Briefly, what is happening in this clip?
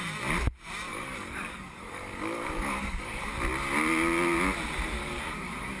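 Motocross bike engine revving hard, its pitch climbing again and again as it accelerates and shifts through the gears.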